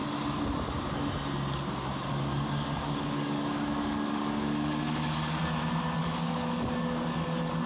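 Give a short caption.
Two coupled Class 170 Turbostar diesel multiple units departing, their underfloor diesel engines working hard, with the engine note stepping up in pitch as the train accelerates. Wheel and rail noise swells as the coaches pass close by.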